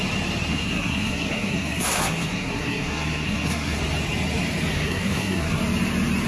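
Heavy construction machinery engine running with a steady low hum, with a short hiss about one and a half seconds in.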